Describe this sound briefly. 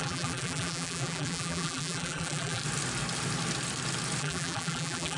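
Minced pork sizzling steadily as it fries in a hot wok, with a few light clicks of the spatula.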